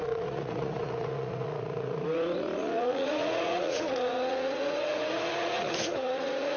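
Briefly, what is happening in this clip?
Twin-turbocharged Lamborghini LP550-2's 5.2-litre V10 pulling hard through the gears.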